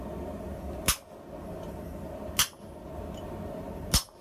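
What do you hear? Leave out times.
Steady rushing drone of a forge running.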